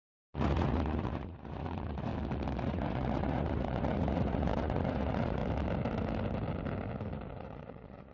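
Rocket engine roar, a deep rumbling rush that starts abruptly about half a second in, dips briefly a second later, runs steady, then fades out over the last two seconds.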